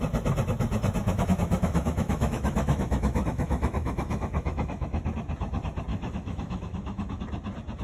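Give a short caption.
Steam train running past with a fast, even beat.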